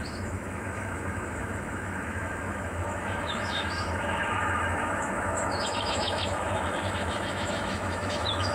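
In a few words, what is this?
bird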